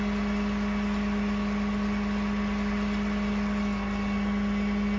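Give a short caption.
Rollback tow truck's engine idling, a steady drone with a strong low hum that holds unchanged throughout.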